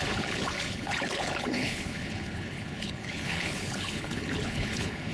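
Hooked pike splashing and swirling at the surface of the water as it is played on the line, in a few short splashes, the loudest about a second in.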